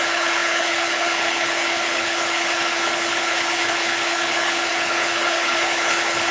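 Handheld craft heat tool blowing steadily with a constant hum, drying freshly applied permanent ink on a glass.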